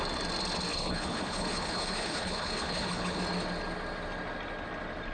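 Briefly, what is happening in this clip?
Engine lathe turning a shaft's Eutalloy-welded bronze-nickel build-up, the tool taking a heavy cut, with a steady high whine over the running of the machine.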